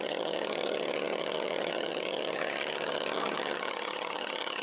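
Tractor engines idling steadily: a modified garden tractor's engine and a larger farm tractor's engine behind it.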